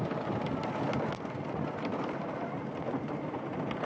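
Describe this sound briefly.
Wooden roller coaster train rolling along its track.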